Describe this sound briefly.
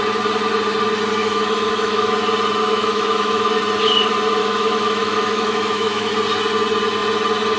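Incubator fan motor running with a steady hum.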